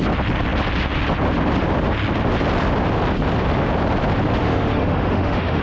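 Wind noise on the microphone of a moving motorcycle, steady and loud, over the low steady drone of the bike's engine.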